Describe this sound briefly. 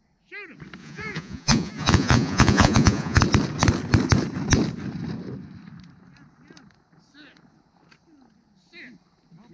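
Geese honking in two short runs.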